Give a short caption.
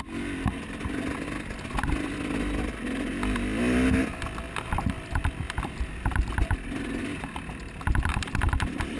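Off-road motorcycle engine revving up and easing off again and again, its pitch climbing in repeated runs.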